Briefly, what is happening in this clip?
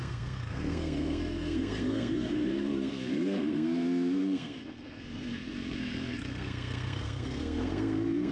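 KTM motocross bike's engine heard from the rider's helmet camera, revving up and down repeatedly as it is ridden through supercross jumps.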